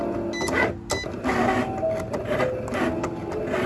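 Cricut Explore Air 2 cutting machine running a cut: its motors whine in short tones that keep shifting in pitch as the carriage and blade move over the paper on the mat, with a couple of light clicks about a second in.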